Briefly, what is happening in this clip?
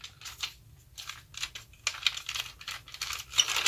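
Hard plastic parts of a vintage M.A.S.K. Detonator toy vehicle clicking, tapping and rattling as they are worked by hand, trying to get it to transform.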